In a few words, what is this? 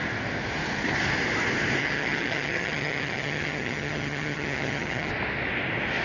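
surf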